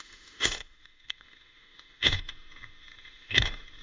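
Ferrocerium fire steel scraped hard four times, about a second and a half apart, each stroke a short rasp that throws sparks onto magnesium shavings and cotton tinder to light a fire.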